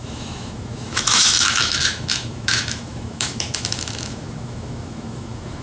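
A small child handling toys: a crinkling rustle about a second in lasting about a second, two short scrapes, then a quick run of light clicks.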